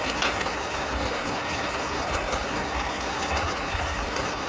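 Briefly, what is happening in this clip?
Pork curry simmering in a pan on an induction cooktop, a steady bubbling hiss.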